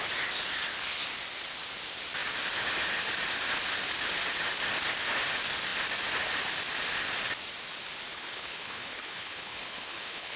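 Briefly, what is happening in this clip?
Homemade jet engine with a stainless-steel de Laval nozzle running at full thrust: a loud, steady rush of jet exhaust noise.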